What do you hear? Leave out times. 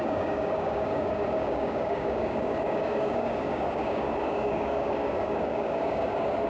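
Kawasaki-built SMRT C151 metro train running at speed in a tunnel, heard from inside the passenger car.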